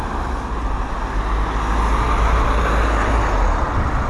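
Steady deep rumble of wind buffeting the microphone of a moving camera, over a haze of street and traffic noise.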